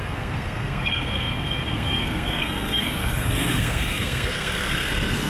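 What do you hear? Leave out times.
City street traffic: a steady wash of passing vehicle engines and tyre noise.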